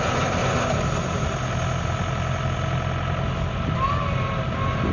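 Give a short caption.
Yanmar AW70GV combine harvester's diesel engine running steadily at a low speed.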